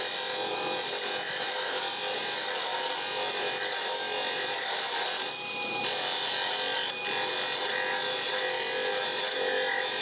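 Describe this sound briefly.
Wood lathe turning a stabilized wood pen blank, with a hand-held turning tool cutting it: a steady scraping hiss over a steady whine, broken by several short pauses as the tool comes off the wood.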